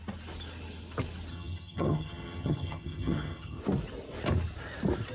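Footsteps on a wooden plank boardwalk: a row of hollow thuds, about three every two seconds. They are faint at first and grow louder from about one and a half seconds in.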